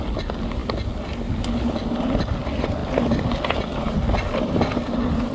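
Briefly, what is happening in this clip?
Mountain bike ridden fast over a dirt forest trail: a steady rumble of tyres and riding noise with frequent short knocks and rattles as the bike goes over bumps, and a steady low hum underneath.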